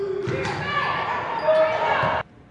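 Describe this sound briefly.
Basketball game sound in a gym: voices calling out over a bouncing ball on the hardwood court, echoing in the hall.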